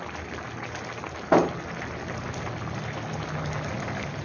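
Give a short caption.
Cap cay broth simmering in a wok over a gas burner, a steady bubbling hiss, as it is thickened with cornstarch slurry.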